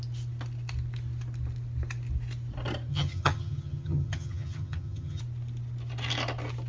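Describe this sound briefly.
Paper cards being slid into clear plastic badge sleeves.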